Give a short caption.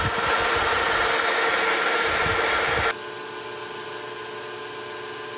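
Metal lathe running while a boring bar makes a light clean-up pass through a brass bore: a steady machine whir with a couple of steady whining tones.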